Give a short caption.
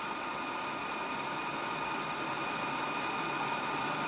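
Cooling fans of a 4O3A Power Genius XL 3x1 amplifier running at full speed on the broadcast setting while it transmits at about 500 W: a steady, loud rushing whoosh with faint steady whine tones, holding one speed without ramping.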